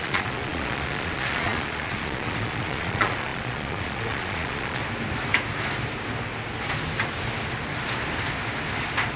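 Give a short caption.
Heavy rain pouring down in a strong wind: a steady rushing noise with a low rumble of wind on the microphone and scattered sharp taps of drops.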